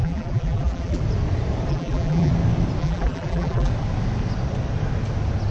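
Steady street traffic noise with a low rumble from passing motorbikes and cars.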